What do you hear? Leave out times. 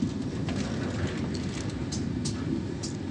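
Inside a moving Irish Rail Mk4 intercity carriage: a steady low rumble of the train running on the track, with scattered clicks and rattles.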